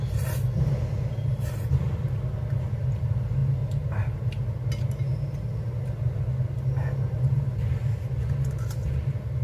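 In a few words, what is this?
slurping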